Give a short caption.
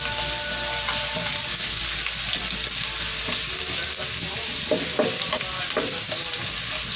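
Chopped garlic sizzling in hot oil in a frying pan as it turns golden, with a steady hiss. A few sharp clicks come from a wooden spatula stirring against the pan.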